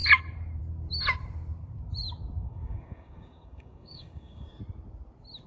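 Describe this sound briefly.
Golden eagle calling.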